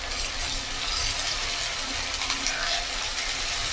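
Chopped onions sizzling steadily in hot oil in a nonstick pan as they are stirred with a spatula.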